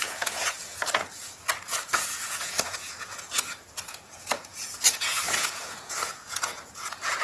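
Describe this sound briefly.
Pages of a handmade paper and cardstock journal being turned by hand: faint paper rustling with scattered soft flicks and taps.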